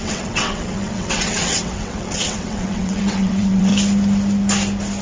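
Footsteps of someone walking, heard as short scuffs about every second, over a steady low hum that swells a little partway through.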